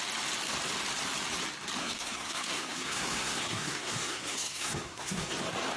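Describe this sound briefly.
Rustling and crinkling of packaging, handled in a shipping box while the next item is searched for.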